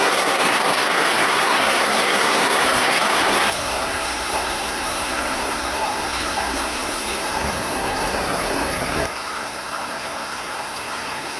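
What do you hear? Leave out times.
Heavy rain pouring down, a steady hiss in several clips cut together, some louder and some softer. A low rumble sits under the quieter middle clips.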